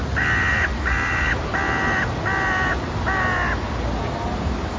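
A bird calling five times in a steady series, each call about half a second long and less than a second apart, followed by a fainter sixth call.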